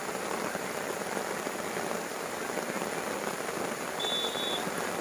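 Heavy rain falling in a steady hiss, with a brief high tone about four seconds in.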